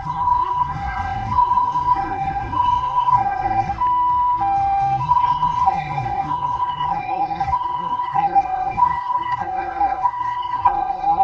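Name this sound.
ambulance siren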